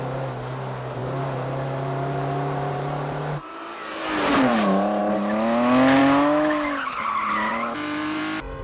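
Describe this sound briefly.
Car-chase engines of a BMW M5 and a Peugeot sedan revving hard, pitch rising and falling again and again through the gears.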